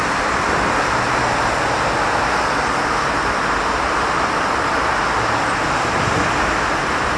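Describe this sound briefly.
City street traffic: a steady wash of cars passing.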